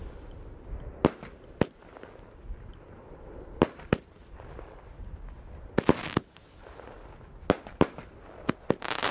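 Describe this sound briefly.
Consumer fireworks going off.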